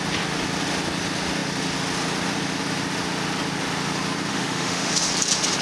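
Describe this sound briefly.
The six-cylinder Hino diesel engine of a Kobelco SK400DLC-10E high-reach demolition excavator runs steadily under load. Over it come scattered knocks and crunching of concrete and brick debris as the boom-tip crusher breaks into the wall.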